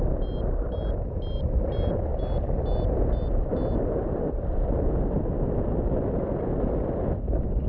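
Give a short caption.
Wind rushing over the microphone of a paraglider in flight, a loud, steady buffeting. Over it come two runs of quick high beeps from a paragliding variometer, the climb tone that signals rising air: the first early on.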